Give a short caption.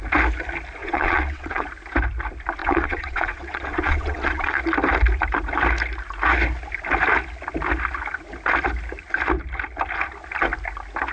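Choppy water splashing and lapping against a stand-up paddleboard as it is paddled, picked up close by a board-mounted camera, with many short slaps and a steady low rumble underneath.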